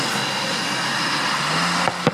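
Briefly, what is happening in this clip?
Distant aerial firework shells bursting.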